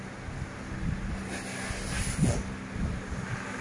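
Low, uneven rumble of a handheld phone being moved and handled against its microphone, with a brief faint rustle about halfway through.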